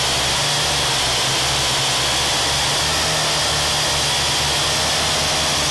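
Quadcopter drone's electric motors and propellers whining steadily, picked up very loud by its own onboard camera, several steady tones over a hiss, with gusty wind buffeting the microphone.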